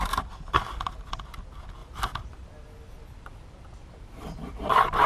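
Woodworking handling noises: scattered light knocks and taps on wood and tools, then a quick run of rough scraping strokes about four and a half seconds in.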